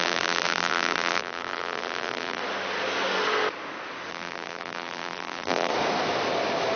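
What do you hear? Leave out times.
City street ambience: a steady wash of road traffic noise that changes level abruptly several times.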